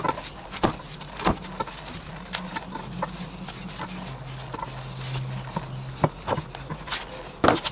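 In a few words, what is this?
hand tools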